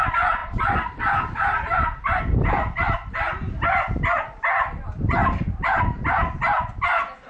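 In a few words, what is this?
dog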